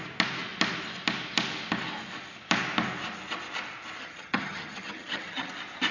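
Chalk writing on a blackboard: a run of sharp taps and short scratches as each letter is stroked on, about two or three a second.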